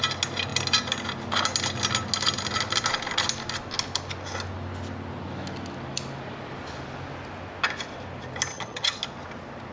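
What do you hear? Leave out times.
Hand ratchet clicking in short runs, with small metal clinks, as the Allen-head bolts holding a motorcycle rearset to the frame are run in.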